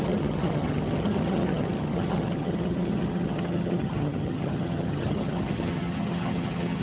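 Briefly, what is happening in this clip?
DJI Phantom 2 quadcopter's four T-Motor MN2214 brushless motors and propellers running in a near hover: an even, loud buzzing hum at a steady pitch, heard close up from the airframe.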